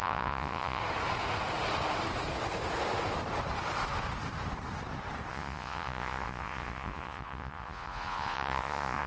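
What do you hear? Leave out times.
Passing traffic on a dual carriageway: tyre noise and engines of cars, vans and a tanker lorry going by in a continuous roar that swells and eases slightly, with wind rumbling on the microphone.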